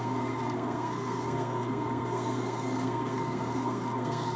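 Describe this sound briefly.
Sandpaper rubbing against a rosewood prayer-bead imam spinning on a small wood lathe, the scratchy friction coming and going as the pressure changes, over the steady hum of the lathe's motor.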